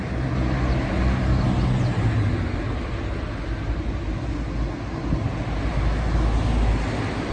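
Road traffic: cars passing on a city road, a steady mix of engine hum and tyre noise.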